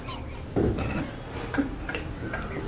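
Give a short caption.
Soft chuckles and murmurs from a small group of people.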